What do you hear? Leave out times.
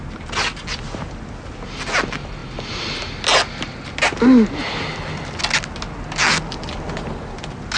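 Adhesive tape ripped off the roll in several short rasps as it is wound around a person's torso.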